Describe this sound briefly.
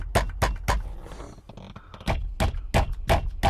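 Hands knocking the steering wheel of a 2006 Saab 9-5 to jar it loose on the steering column splines, the centre nut backed off a few turns. "Love taps".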